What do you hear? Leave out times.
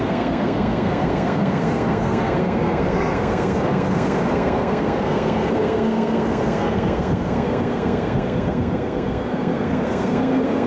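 JR West 221 series electric train pulling away and gathering speed: the motor whine slowly rises in pitch over the steady rumble of wheels on rail.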